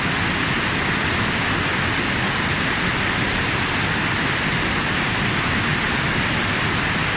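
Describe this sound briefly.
Mountain waterfall cascading over a steep bed of boulders: a steady, unbroken rush of white water.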